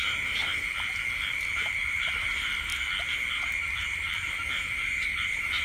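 Dense night chorus of frogs calling: a steady high-pitched drone with many short rising calls scattered through it.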